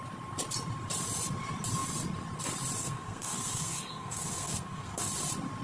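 Short hissing strokes repeating about one and a half times a second, starting about a second in, over a faint steady high tone. A sharp click comes just before the strokes begin and another about five seconds in.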